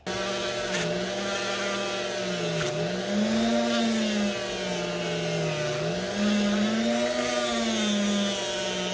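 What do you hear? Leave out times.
Hand-held rotary tool running with a small buffing wheel pressed against a small brass fitting, its motor hum dipping and recovering in pitch as it is loaded.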